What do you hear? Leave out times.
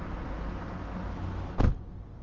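Steady noise of freeway traffic passing close to a stopped car.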